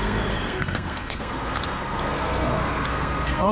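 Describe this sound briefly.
Semi-truck diesel engine idling steadily.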